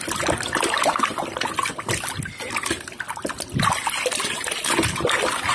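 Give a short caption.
Water splashing and sloshing in a tub as a hand scrubs a plastic toy crocodile in foamy water.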